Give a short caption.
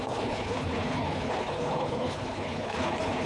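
Electric concrete mixer running.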